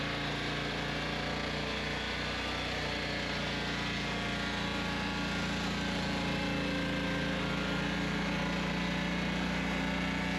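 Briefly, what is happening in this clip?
Swingblade sawmill's engine running steadily, its pitch wavering slightly.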